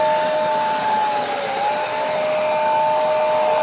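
Toy model steam train's electric whistle blowing one long two-tone note over a rushing hiss, with a slight dip in pitch a little after halfway.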